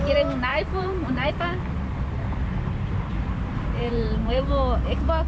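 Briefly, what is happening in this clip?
Voices talking on and off, over a steady low rumble of street noise.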